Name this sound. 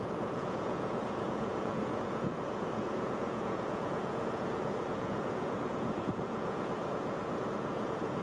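train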